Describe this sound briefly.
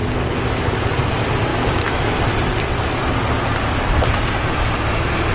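Toyota Tundra pickup's engine idling steadily while hitched to a travel trailer, with scattered clicks and knocks over it.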